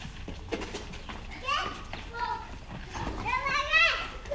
SBG, El Patufet - Niños en el patio de juegos
Los más pequeños de la escuela infantil El Patufet se divierten en su patio el último dia antes de las vacaciones de verano.